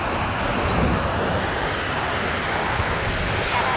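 Water rushing steadily over a concrete weir spillway, with wind buffeting the microphone.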